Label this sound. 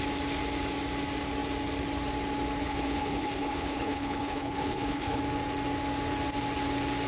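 stir-fry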